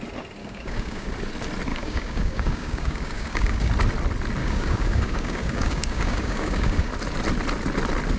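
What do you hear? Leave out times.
Mountain bike riding down a rough trail.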